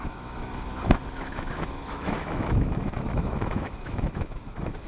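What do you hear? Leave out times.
Motor scooter engine running on the move, heavily mixed with wind buffeting the helmet camera's microphone.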